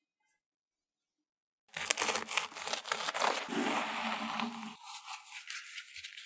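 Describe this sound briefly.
Dry crackling and crumbling close to the microphone, as crumbly food is handled.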